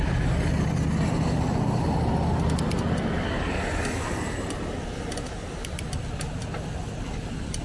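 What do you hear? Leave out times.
Road traffic.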